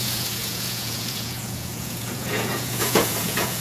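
Mushrooms, shallots and a fish fillet sizzling in smoking-hot cast iron pans on gas burners, a steady hiss over a low hum. About two and a half seconds in, a few clanks and scrapes as the cast iron pan is lifted and tossed on the burner grate.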